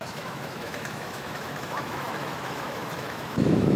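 Steady city street noise with traffic, starting abruptly about a quarter of a second in.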